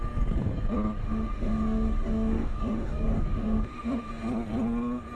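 Motorcycle engine running while riding, its note rising and falling several times, with wind rumbling on the microphone.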